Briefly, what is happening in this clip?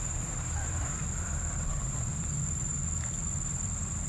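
Insects trilling in a steady, unbroken high-pitched drone from the surrounding vegetation, over a faint low rumble.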